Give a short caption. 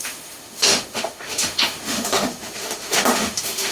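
Irregular clinks and knocks of loose rock and rubble being handled and shifted around a freshly blasted spot in hard quartz rock.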